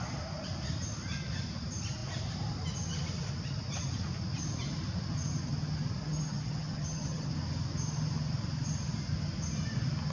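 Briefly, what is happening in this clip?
Outdoor ambience.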